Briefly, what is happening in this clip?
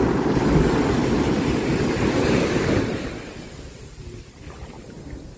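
Small waves breaking and washing up a beach.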